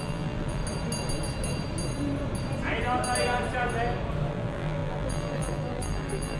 yokohama, chinatown, man with bell
At the west side entrance to Yokohama chinatown. A chinese man with a bell announcing his shops goods. In the background steps and voices of passengers.
international city scapes - social ambiences and topographic field recordings